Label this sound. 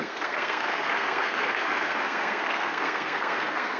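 applause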